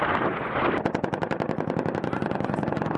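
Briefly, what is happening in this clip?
Rapid automatic cannon fire from an AH-1Z Viper's 20 mm three-barrel rotary cannon.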